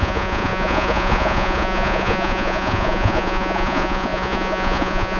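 International Harvester 5388 tractor's diesel engine running steadily as the tractor drives past.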